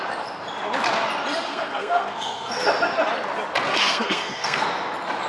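Squash rally: a ball struck by racquets and rebounding off the court walls, heard as a string of sharp knocks at irregular intervals.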